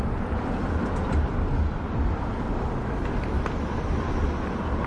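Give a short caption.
Steady wind buffeting the microphone with road and traffic noise during a ride on an electric bike.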